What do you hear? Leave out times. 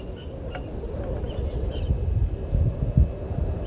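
Bushveld evening ambience: an uneven low rumble with faint, steady insect trilling and a few short bird chirps.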